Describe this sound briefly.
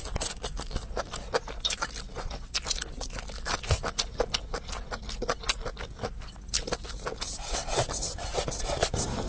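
Close-up eating sounds.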